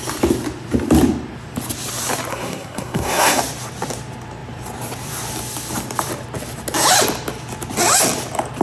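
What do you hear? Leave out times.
Handling of a Theragun Elite's zippered carrying case and its cardboard packaging: irregular knocks, bumps and rustles as the case is lifted out of the box and set down, and the case's zipper pulled open.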